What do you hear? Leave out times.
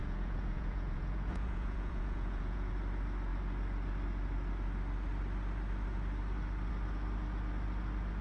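Heavy diesel engine of earthmoving machinery running steadily.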